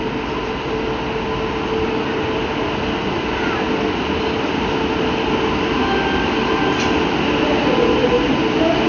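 Indian Railways electric locomotive hauling a passenger train as it rolls in along the station tracks, a steady rumble with a constant hum that grows gradually louder as it nears.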